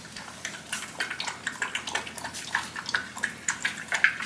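Golden retriever puppy lapping water from a stainless steel bowl: a quick, irregular series of small wet laps and drips, several a second.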